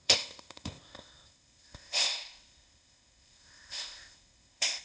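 Sharp clicks from handling the controls of a 1941 BD-72 field telephone switchboard: a loud click just after the start, a few lighter ones in the next second and a half, and another loud click near the end. Two soft breathy exhales come between them.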